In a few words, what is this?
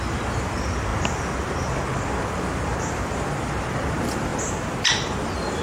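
woodpecker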